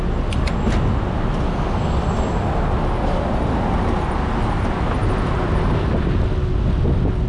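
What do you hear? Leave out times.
City street traffic heard from a moving bicycle: cars running close by, with steady wind rumble on the microphone and scattered sharp clicks and knocks as the bike rolls over rough pavement.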